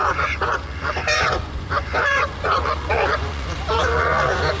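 Canada geese honking and squawking in a rapid run of short, overlapping calls as they squabble with each other.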